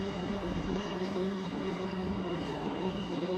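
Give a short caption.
New York City subway F train pulling into an underground station and braking along the platform.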